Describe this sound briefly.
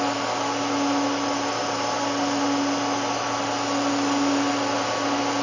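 Hot-wire TIG welding station running under an arc: a steady, even hiss with a constant hum underneath.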